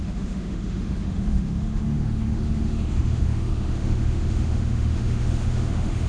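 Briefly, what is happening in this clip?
Outboard motor of a small runabout boat running under way, with a steady rush of wind and water noise.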